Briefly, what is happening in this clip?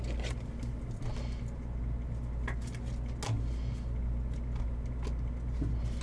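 Panini Prizm WWE trading cards being handled and flicked through at a desk: a few light, sharp clicks and taps spaced irregularly, over a steady low hum.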